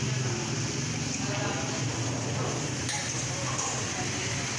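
Background voices and steel ladles clinking against large steel cooking pots of broth, over a steady low hum.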